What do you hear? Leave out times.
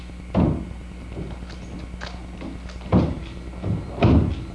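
Feet stamping on a wooden floor during a Sunmudo martial-arts form: four loud thumps spread out at irregular intervals, with lighter knocks between.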